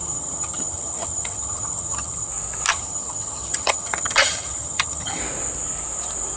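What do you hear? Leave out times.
A steady, high-pitched chorus of insects.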